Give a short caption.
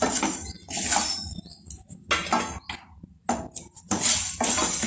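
Wooden spatula scraping across a pan and stirring whole spices (coriander seeds, bay leaves, dried red chillies) as they dry-roast with no oil.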